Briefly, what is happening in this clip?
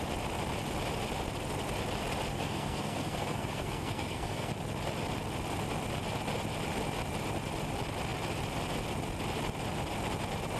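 Motorcycle engine running at road speed under heavy wind rush on the bike-mounted microphone.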